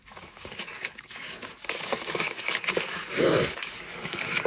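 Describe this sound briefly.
Soft rustling and crinkling of paper dollar bills and the clear plastic pockets of a ring cash binder as they are handled.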